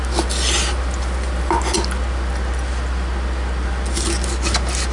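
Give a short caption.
Chef's knife cutting sheep's heart on a plastic cutting board: irregular sharp taps of the blade striking the board, with softer slicing and scraping sounds between them. A steady low hum runs underneath.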